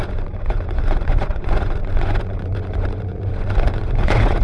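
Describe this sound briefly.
A motorcycle engine running steadily at cruising speed, mixed with road and wind noise.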